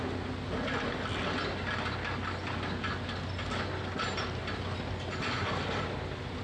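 Hitachi 670 LCH excavator's diesel engine running steadily, with bursts of crunching and cracking from building material being broken and dragged in demolition, the loudest about half a second in, around three and a half seconds in and about five seconds in.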